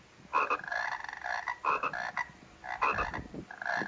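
Frog croaking: a series of rasping croaks, about one a second, starting about half a second in, four in all.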